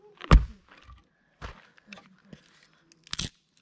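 Split firewood being broken into kindling: one sharp crack about half a second in, then smaller cracks and crunches.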